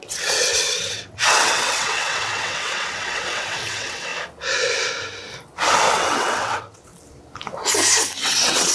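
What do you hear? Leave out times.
Close-miked eating sounds of kimchi and pork stew: wet chewing and smacking, with chopsticks and a wooden spoon clicking against bowls.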